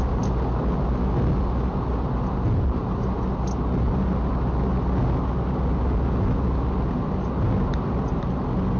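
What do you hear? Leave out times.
Steady, loud, low-pitched rumbling background noise with a few faint clicks scattered through it.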